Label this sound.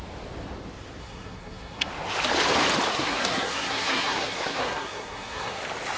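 waves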